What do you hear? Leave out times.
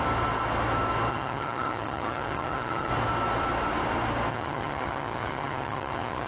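Osaka Metro 25 series subway train standing at the platform before departure, its onboard equipment giving a steady hum.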